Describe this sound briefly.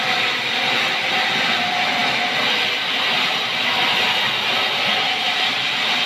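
Band sawmill running and sawing pine logs fed by hand: a loud, steady saw noise with no breaks.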